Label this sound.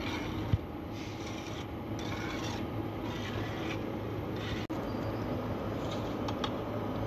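concrete scoop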